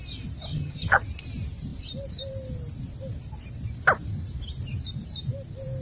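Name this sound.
francolin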